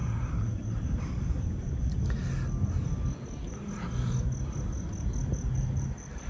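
Outdoor street ambience: a steady low rumble, with an insect chirping in a high, evenly pulsed trill several times a second.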